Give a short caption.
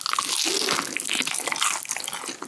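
Close-miked crunching bites and chewing of crispy Korean fried chicken.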